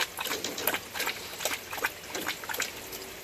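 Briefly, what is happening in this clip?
A golden retriever lapping water from a small tub.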